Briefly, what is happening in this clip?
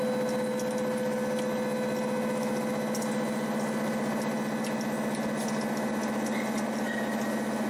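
Horizontal boring mill spindle driving a milling cutter through a metal block: a steady machine hum with scattered light ticks of chips striking the guard.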